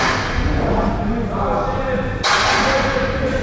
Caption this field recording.
in a quiet courtyard behind maribor's main square, workers install platforms and seating inside a large tent